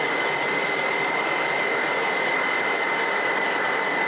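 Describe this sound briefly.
Airbus A320's jet engines at idle while the airliner taxis in: a steady high whine over an even rushing noise.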